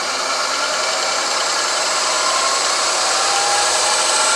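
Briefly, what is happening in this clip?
H0-scale ESU class 216 model diesel locomotive running with its sound decoder playing the diesel engine, mixed with the rumble of its wheels and wagons on the model track.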